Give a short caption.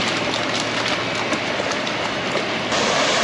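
Dairy barn flush water rushing down a freestall alley, a steady rush of water.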